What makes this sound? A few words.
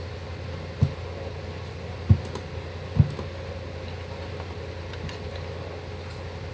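thump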